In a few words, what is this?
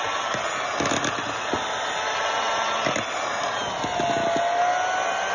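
hand mixer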